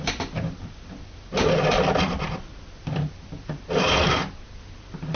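A hand file cutting into a cow pastern bone, drawn in slow strokes to cut through the blank: three loud strokes spaced a little under two seconds apart, with lighter strokes between them.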